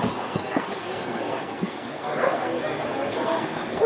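A dog giving several short, high-pitched cries over a steady murmur of voices in a large hall.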